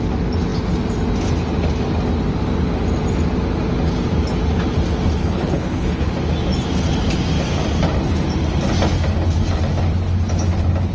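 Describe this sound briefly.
Cabin noise of a Scania K250UB bus with Caio Millenium body under way.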